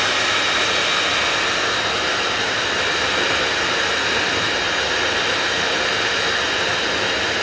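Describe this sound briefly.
Handheld hair dryer running steadily, a rush of blown air with a thin high whine from its motor.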